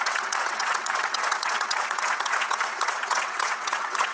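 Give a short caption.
Crowd applauding: many hands clapping steadily, with some claps sharp and close by.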